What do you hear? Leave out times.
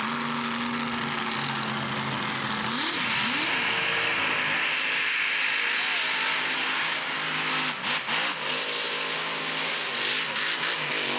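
Mega trucks on oversized tires racing through dirt and mud at full throttle. Their engines are revving hard, the pitch climbing and dropping again and again as each truck accelerates and lifts off.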